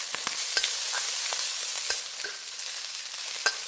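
Chopped garlic, spring onions and red chilli sizzling in hot oil in a wok, with a metal spatula stirring them and clicking and scraping against the wok now and then.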